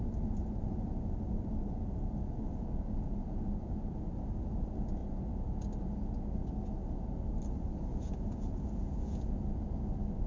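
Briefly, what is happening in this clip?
Steady low rumble of a car driving on a paved road, engine and tyre noise together.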